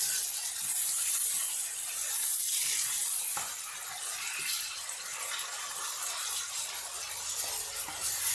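Mutton pieces with ginger-garlic paste sizzling in oil and their own released juices in a nonstick frying pan, a steady hiss that swells a few times as the meat is stirred. A few light spatula scrapes against the pan.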